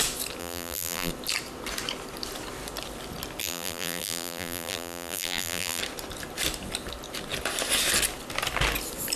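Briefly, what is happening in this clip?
Close-miked chewing gum: wet smacks and clicks at irregular intervals.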